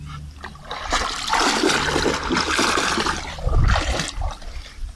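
Alaskan malamute puppy wading through shallow pond water, its legs splashing and sloshing for about three seconds from a second in. Wind rumbles on the microphone throughout.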